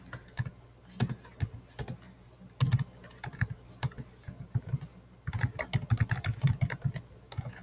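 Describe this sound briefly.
Typing on a computer keyboard: scattered single keystrokes.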